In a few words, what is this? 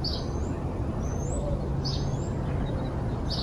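bird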